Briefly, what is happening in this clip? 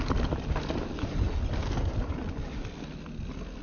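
Mountain bike descending a rough dirt trail at speed: tyres crunching over dirt and rocks, with a constant clatter of small knocks from the bike rattling over the bumps. A low rumble of wind buffets the microphone throughout.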